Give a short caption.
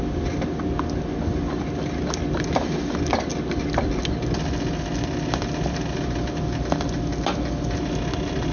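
A whisk and spoon stirring a pot of thickening cream-and-parmesan Alfredo sauce: soft scattered taps and scrapes against the pot.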